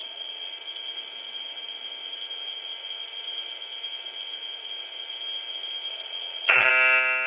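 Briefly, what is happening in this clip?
Commodore VIC-20 cassette data played back through a Texas Instruments program recorder's built-in speaker. A couple of clicks come as playback starts.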